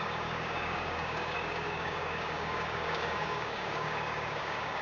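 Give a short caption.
Caterpillar 3406E inline-six turbo diesel in a Peterbilt 379 running after a full overhaul.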